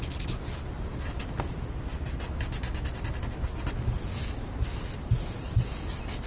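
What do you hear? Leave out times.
Paper blending stump rubbing graphite across a paper tile in quick short scratchy strokes, with brief pauses, to soften and spread the pencil shading.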